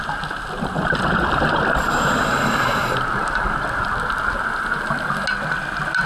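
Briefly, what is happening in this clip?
Underwater sound of a scuba diver breathing through a regulator.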